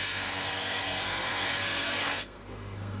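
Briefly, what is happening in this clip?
Electric bench buffer running with a steady motor hum while a metal vice part is pressed against its spinning cotton buffing mop, making a dense rushing hiss.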